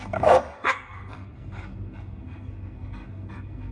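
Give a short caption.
Pit bull–type dog barking.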